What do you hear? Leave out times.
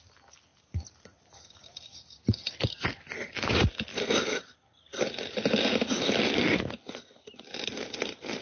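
Irregular close rustling and crackling with a few sharp clicks.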